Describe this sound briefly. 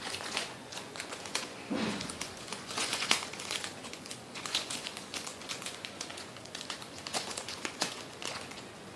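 Plastic biscuit packet crinkling and crackling in the hand as a cracker is taken out.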